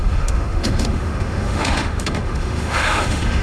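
A boat's engine idles out of gear with a steady low rumble. Water splashes and there are a few sharp knocks as a large king salmon is handled at the side of the boat.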